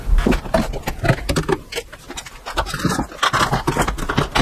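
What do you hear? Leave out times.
Scattered light clicks and knocks of PVC drain pipe and fittings being handled and pushed into place overhead.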